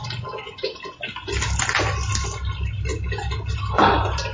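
A steel ladle scoops thick dal from an aluminium pot and pours it into a glass bowl: soft wet pouring with a few light clinks of the ladle, one about two seconds in and one about four seconds in.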